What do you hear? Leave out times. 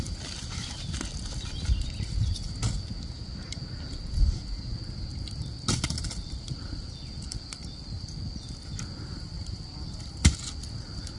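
Wood campfire crackling, with irregular sharp pops, a few of them louder, over a faint steady high-pitched tone.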